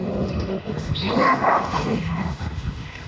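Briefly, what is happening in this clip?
Two dogs play-fighting, with bouts of barking and growling.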